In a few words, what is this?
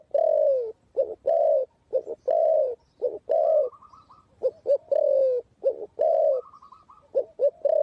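dove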